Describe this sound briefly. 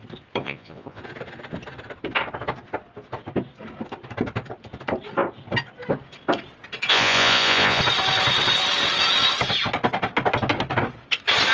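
Hammer striking a wood chisel, chopping and paring a lock mortise into the edge of a wooden door: repeated sharp knocks of steel on steel and wood.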